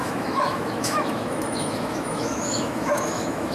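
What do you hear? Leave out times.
Scattered short animal calls, high bird chirps and a few brief lower calls, over a steady outdoor hiss.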